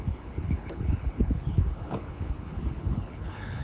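Wind buffeting the microphone outdoors: an uneven low rumble, with a few faint ticks.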